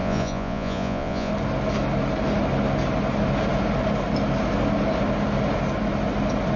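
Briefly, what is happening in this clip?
Crunching and chewing of crisp seaweed-and-rice crackers, a dense, steady crunch with a few sharper clicks.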